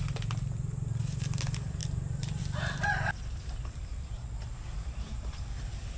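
A rooster crowing briefly about two and a half seconds in, over a low steady hum that cuts off just after the crow.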